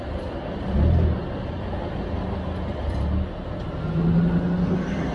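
City street traffic: passing cars with a low engine rumble, swelling about a second in and again from about four seconds.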